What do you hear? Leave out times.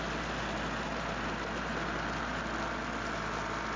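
Kubota MX5400 tractor's four-cylinder diesel engine running at a steady pitch as the tractor drives with a loaded front-loader bucket of rock.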